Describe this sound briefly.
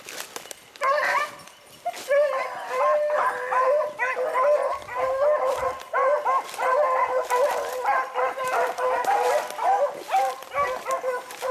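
A pack of beagles baying as they run a rabbit's scent trail: a steady stream of rapid, overlapping hound barks and howls.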